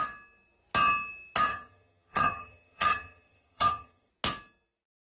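Blacksmith's hammer striking an anvil seven times in an uneven rhythm. Each blow gives a bright ring that dies away quickly.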